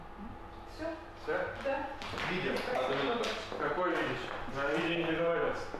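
People talking.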